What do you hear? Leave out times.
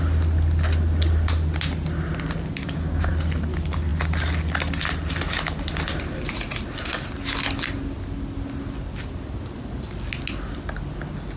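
Foil-and-paper wrapper of a Bird's Milk chocolate candy being unwrapped by hand.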